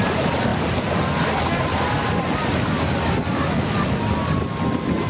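Motor launch running along the river at speed, with wind buffeting the microphone and water rushing past the hull. A faint steady whine runs under the noise.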